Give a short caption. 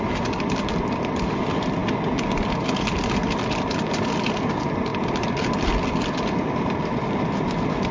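Portable gas camping stove burning steadily under a pot, with scattered light clicks of a spoon against the pot.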